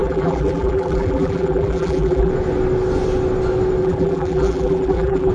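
Cabin noise of an elevated metro train running at a steady speed: a constant low rumble with a steady droning hum.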